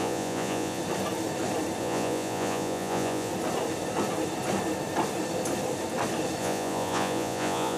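Motorized treadmill running on a steep 24% incline, its motor and belt droning steadily, with faint footfalls about once a second.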